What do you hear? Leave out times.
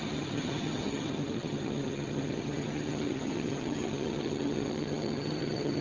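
PKP Intercity passenger train, hauled by electric locomotives EU07-317 and a broken-down EP07-1023, approaching and running into the platform.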